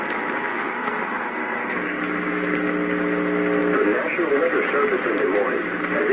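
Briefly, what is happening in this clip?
Emergency Alert System broadcast heard over a weak, distant AM radio station, with hiss throughout.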